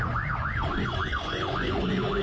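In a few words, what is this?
siren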